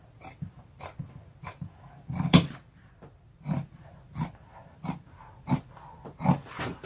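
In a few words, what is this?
scissors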